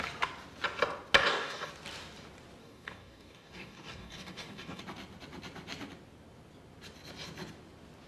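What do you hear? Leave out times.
Paint being worked onto a canvas by hand.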